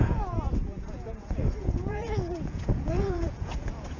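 Footsteps of several people walking on a dirt path, an irregular knocking that runs throughout, with indistinct voices of people nearby rising and falling a few times.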